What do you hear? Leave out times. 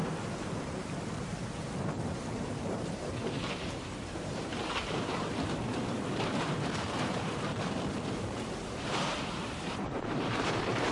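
Thunderstorm.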